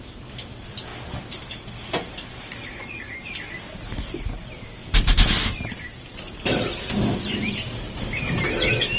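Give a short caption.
Small birds chirping in short, repeated twittering phrases over a faint outdoor background.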